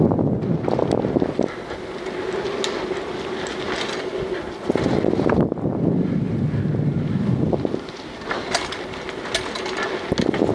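Mountain bike ridden fast down a dirt trail: wind on the camera microphone and tyres rolling over the dirt, with the bike rattling and clacking over bumps, most sharply in the first second and a half and again around five seconds in.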